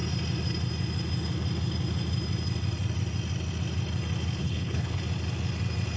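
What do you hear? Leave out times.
Supercharged 5.7 Hemi V8 of a Ram 1500 idling steadily and loudly, exhausting through freshly fitted long-tube headers with the rest of the exhaust system not yet installed.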